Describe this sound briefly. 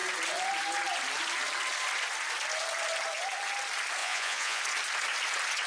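A large audience applauding steadily.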